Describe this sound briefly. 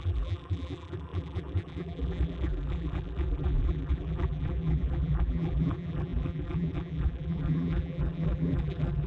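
New Holland 8970's six-cylinder diesel running flat out at steady high revs under full load, pulling a weight sled.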